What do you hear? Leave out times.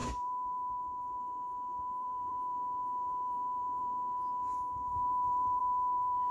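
An Ampex ASR 100 receiver plays a steady test tone around 1,000 hertz during its post-repair test.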